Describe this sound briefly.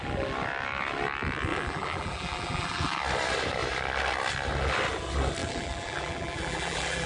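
Electric 3D RC helicopter with an Egodrift motor in flight: the rotor blades swish and the motor whines, swelling loudly again and again as it throws 3D manoeuvres and passes close.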